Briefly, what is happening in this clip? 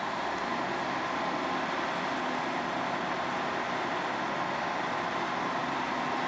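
Fire engine's diesel engine running in the station bay.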